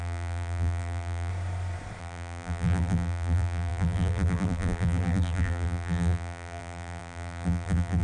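Typing on a computer keyboard: a quick run of key clicks, then a few more keystrokes near the end. A steady low hum stops about one and a half seconds in.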